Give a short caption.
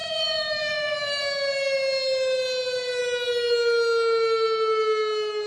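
Outdoor warning siren on a pole sounding a steady tone, its loudness swelling and fading as the rotating horn turns.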